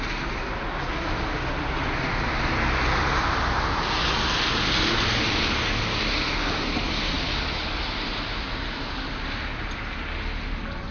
Bavariaring, Munich 德國 - Walking the streets in the morning
Morning, walking the streets, Traffic Sound, Voice traffic lights
Munich, Germany, 11 May, 08:27